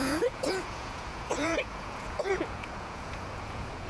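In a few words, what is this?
voice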